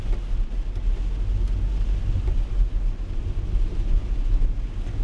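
Car driving on a wet road, heard from inside the cabin: a steady low rumble of engine and tyres with a fainter hiss above it.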